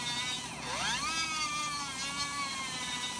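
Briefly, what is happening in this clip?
Plastic welding machine running with a steady high hum.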